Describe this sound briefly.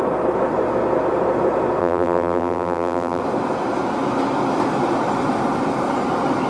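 Loud, steady engine rumble that slowly fades.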